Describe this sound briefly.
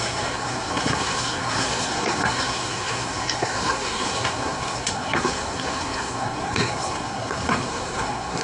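Wooden spatula stirring chicken pieces in a pan, knocking and scraping against the pan at irregular intervals over a steady hiss of the pan cooking.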